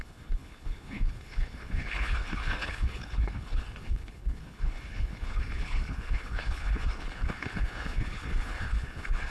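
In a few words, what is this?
skis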